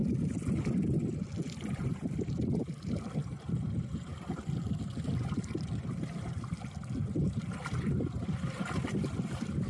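Wind buffeting the microphone in uneven gusts, over water splashing and lapping against the side of a boat on choppy water.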